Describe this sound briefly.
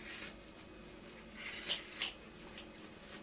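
Scissors snipping hair: about two dozen short, crisp snips at an uneven pace, some in quick pairs, over a faint steady hum.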